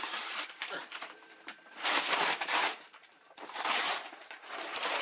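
Brown paper wrapping rustling and crinkling as it is pulled open by hand, in several loud bursts, the loudest about two and about four seconds in.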